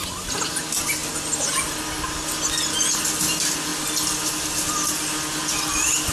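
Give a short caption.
Nylon rope being handled and pulled tight around a submersible pump's head as a knot is tied: light scratchy rustles and small clicks, over a faint steady hum.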